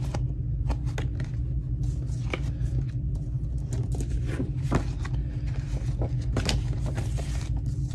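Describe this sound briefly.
Paper pages handled and shifted on a work surface: soft rustling with scattered light clicks and taps, over a steady low hum.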